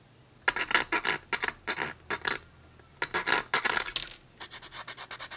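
Hobby knife blade scraping a plastic model-kit body part to clean off a burr: bursts of short scratchy strokes, then a quicker, even run of strokes, about nine a second, in the second half.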